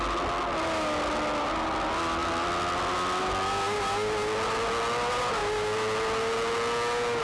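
F2 racing sidecar engine at high revs, heard from on board: its pitch dips about one and a half seconds in, climbs steadily, steps once about five and a half seconds in, then eases near the end, over a heavy low rumble of wind.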